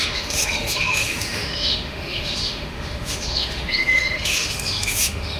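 Birds chirping: many short, high chirps and a few brief whistles, overlapping.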